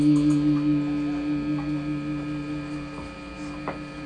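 An amplified electric guitar note ringing out after a struck chord: a low steady tone with overtones that fades slowly. A few faint clicks, and a small knock near the end.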